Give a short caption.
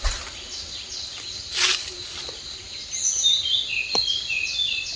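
Forest ambience: a steady high insect drone.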